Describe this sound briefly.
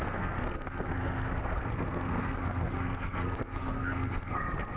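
Speedboat engine running at speed, a steady drone, with wind buffeting the microphone.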